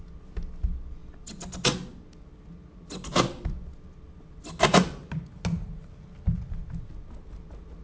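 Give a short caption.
Cordless driver running screws through masonite sheets into the stage sub-floor.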